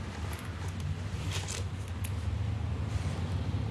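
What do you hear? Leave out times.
Steady low engine rumble of a motor vehicle.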